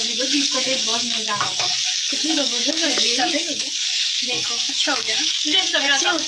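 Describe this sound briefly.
Beef strips, onion and green pepper sizzling in a hot nonstick wok as a plastic spatula stirs them, with a person's voice talking over the frying.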